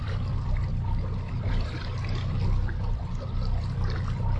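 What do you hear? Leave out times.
Boat motor idling steadily, a constant low hum with water noise over it.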